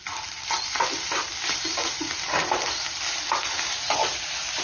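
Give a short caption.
Rice frying and sizzling in a nonstick pan, stirred with a wooden spatula that scrapes and taps against the pan.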